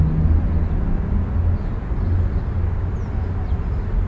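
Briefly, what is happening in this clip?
Bees humming around the blossoms of a white ipê tree, over a steady low outdoor rumble.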